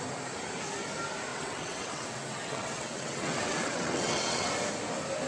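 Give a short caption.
Double-decker carousel turning, a steady rolling rumble, under indistinct background chatter.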